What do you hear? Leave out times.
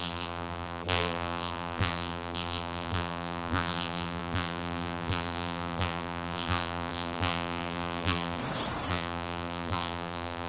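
Small birds chirping: a scattered run of short, sharp chirps with a few higher whistled notes, over a faint steady background noise.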